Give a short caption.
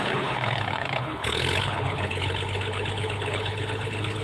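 International 676 tractor's diesel engine running steadily under load while pulling a fully loaded trailer through mud.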